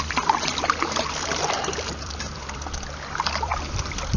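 Handling sounds from a trout being held and an old line worked out of its mouth: scattered small clicks, ticks and rustles over a low steady hum.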